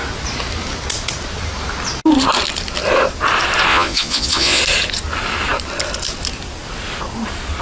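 Shell of a cooked duck egg being cracked and picked off by hand: two sharp taps about half a second in, then a run of small crackles and clicks as pieces of shell break away.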